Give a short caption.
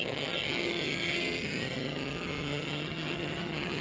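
Honda CBR1000RR Fireblade's inline-four engine pulling hard.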